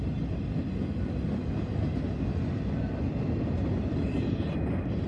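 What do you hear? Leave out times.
CSX freight train's boxcars and covered hoppers rolling past at close range: a steady, continuous noise of steel wheels on the rails.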